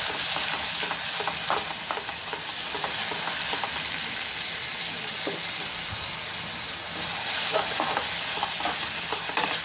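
Marinated minced meat and onions sizzling as they fry over a high flame in a nonstick pot, stirred and scraped with a wooden spatula. A steady sizzle, with a few sharp taps of the spatula against the pot.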